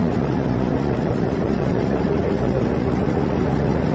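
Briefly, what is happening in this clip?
Heavy tractor engine running while the John Deere 720 diesel is belt-started after its head gasket repair, cranked over with the decompression lever until it gets its fuel.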